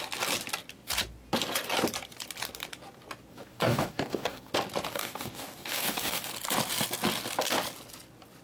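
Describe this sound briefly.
Foil wrappers of Prizm Draft Picks trading card packs being torn open and crinkled by hand, in irregular bursts of crackling.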